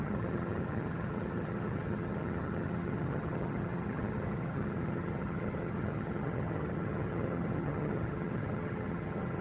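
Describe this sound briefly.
Mercedes-Benz W115 240D's four-cylinder diesel engine running at a steady cruising speed, heard from inside the cabin together with tyre and road noise: an even, low drone that holds constant throughout.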